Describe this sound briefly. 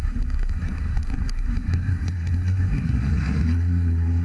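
Side-by-side UTV engine running under way, with a heavy low rumble.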